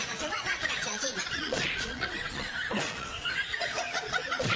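People laughing and snickering throughout, several voices overlapping.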